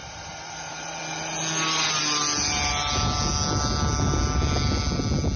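Wangye CBC 50 two-stroke engine approaching and passing close by at speed, a buzzing whine that grows louder to a peak about one and a half seconds in and drops in pitch as the bike goes past. After the pass, loud low rumbling noise, like wind buffeting the microphone, covers the fading engine.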